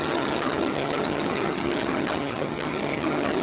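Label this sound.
electric train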